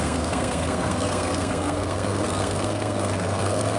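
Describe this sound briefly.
A 1965 Pontiac GTO fat-tire drag car and a Fox-body Ford Mustang sit running loudly at the starting line.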